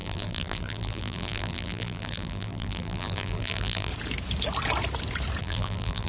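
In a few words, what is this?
wet mud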